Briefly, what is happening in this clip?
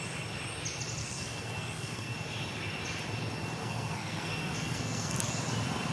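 Forest ambience: a steady high insect drone with many short, high chirping calls in quick succession over a low rumble.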